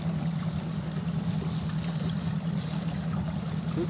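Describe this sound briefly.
Boat motor running steadily, a low even hum, with wind and water noise over it.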